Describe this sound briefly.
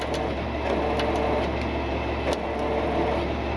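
Tow truck's engine running steadily, powering the winch that is lifting the pickup on its cable, with scattered sharp clicks and ticks throughout.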